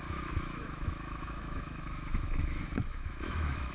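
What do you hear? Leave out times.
Off-road dirt bike engine running on a rough woodland trail, revving up and down as the throttle is worked, with scattered clattering knocks from the bike.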